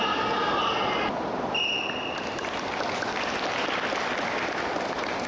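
Clapping from futsal players lined up after the final whistle, starting just after a short, high, steady signal tone about one and a half seconds in.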